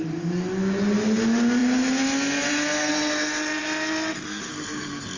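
Competition car's engine revving hard under acceleration, its pitch climbing steadily, then dropping abruptly about four seconds in and running on at lower revs.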